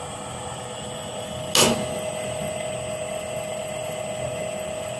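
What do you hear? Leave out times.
Showmark UniSpooler wire respooler running quietly while winding very fine 50-gauge wire: a faint, steady hum with thin steady tones.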